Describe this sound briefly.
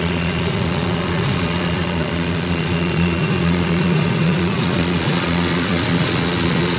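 Large John Deere tractors' six-cylinder diesel engines running under load: a steady drone as one tractor pulls a loaded slurry tanker.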